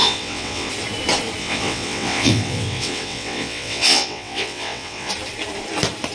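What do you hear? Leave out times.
A spatula stirring and scraping through simmering tomato curry in a non-stick kadai, with several sharp knocks of the spatula against the pan.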